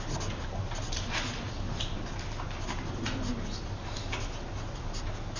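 Felt-tip marker writing on paper: a string of short, irregular strokes as words are written by hand, over a low steady hum.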